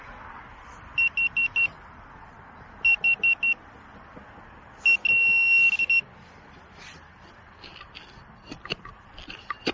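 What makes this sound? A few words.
pinpointer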